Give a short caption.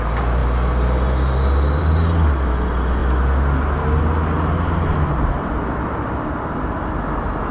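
Steady road-traffic rumble.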